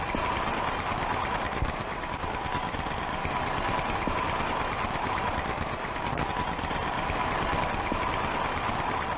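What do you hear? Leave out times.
Lionel model steam locomotive running on its track: a steady, even mechanical noise with a faint steady tone and a few scattered clicks.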